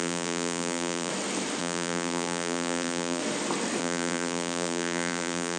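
A pan of tamarind gravy at a full boil: a continuous, even bubbling hiss.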